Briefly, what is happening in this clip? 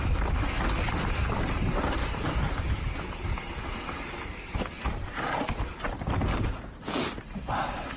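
Mountain bike riding over a rough dirt trail: tyres rolling over dirt and dry leaves, with the bike rattling and knocking over bumps over a low rumble of wind on the microphone.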